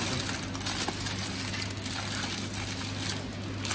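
Aluminium foil crinkling and crackling as it is scrunched tightly by hand around a food parcel, over a steady low hum.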